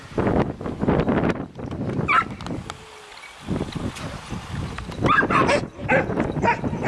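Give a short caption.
Search-and-rescue dog barking repeatedly at a hidden person: the trained bark indication that tells the handler it has found the casualty.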